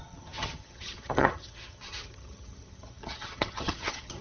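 A handful of light, irregular knocks and clicks from a socket and bar being worked on a 32 mm front axle nut, with a cluster of small clicks near the end.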